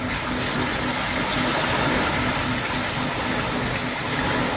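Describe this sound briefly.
Gentle sea waves washing onto a sandy beach, a steady wash that swells and eases slowly.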